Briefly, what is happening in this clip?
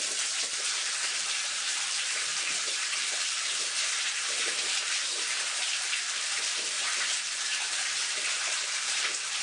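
Water from a wall-mounted bathtub tap running steadily into a filling tub.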